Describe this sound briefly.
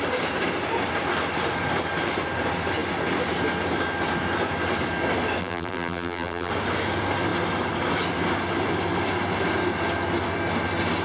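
Freight train of covered hopper cars rolling past: a steady rumble and clatter of wheels over the rail joints, with a thin, steady high squeal.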